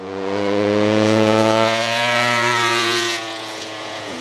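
Ducati MotoGP two-seater's V4 racing engine running hard at high revs with a strong, steady note, dropping sharply in pitch just after four seconds in.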